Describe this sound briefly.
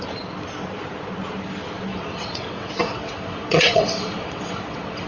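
Light kitchen handling sounds.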